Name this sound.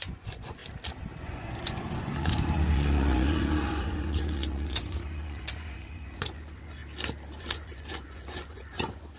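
vehicle engine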